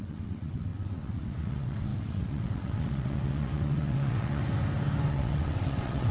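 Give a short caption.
The lead diesel locomotives of a Norfolk Southern coal train are approaching.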